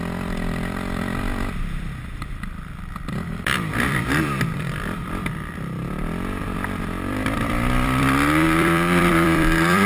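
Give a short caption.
Yamaha YZ250F dirt bike's four-stroke single-cylinder engine being ridden, its pitch rising and falling as the throttle is worked.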